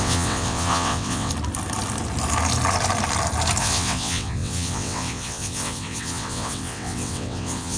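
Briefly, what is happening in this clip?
Water spraying from a garden hose through a wire cage and splashing onto the wet floor.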